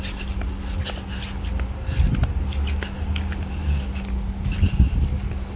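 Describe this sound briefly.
A steady low hum with a faint constant tone, under scattered small clicks and rustles of handling noise from a camera carried by hand.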